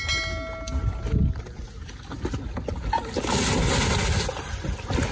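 A diver in a drysuit and tanks jumps into a lake about three and a half seconds in: a loud splash, then churning water, over wind rumble on the microphone. Near the start, a ringing tone lasts about a second and a half.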